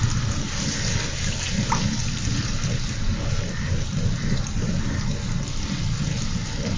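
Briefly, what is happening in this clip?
Garlic paste sizzling in hot oil in an aluminium pot, a steady hiss, as a wooden spoon stirs it, with a few light knocks of the spoon against the pot.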